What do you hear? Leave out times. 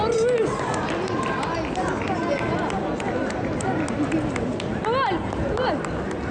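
Table tennis balls clicking off bats and tables as several matches go on at once, a string of sharp ticks over a steady murmur of voices.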